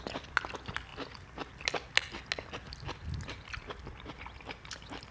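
A person chewing a mouthful of pasta, with small irregular clicks of a spoon in a plastic food container.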